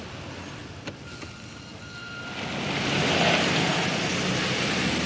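Car driving on a road: engine and tyre noise that swells about halfway through and stays loud, with a faint click about a second in.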